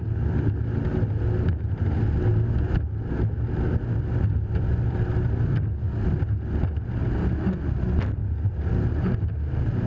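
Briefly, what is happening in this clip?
Offshore racing powerboat running flat out, heard from the open cockpit: a loud, steady, deep engine drone mixed with wind and water noise.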